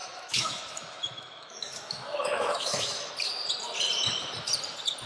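Basketball game play on an indoor court: a ball bouncing and short, high sneaker squeaks scattered irregularly throughout.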